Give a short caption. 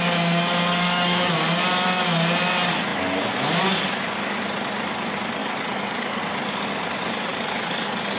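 Husqvarna two-stroke chainsaw cutting through a lime tree trunk, its engine pitch rising and falling under load.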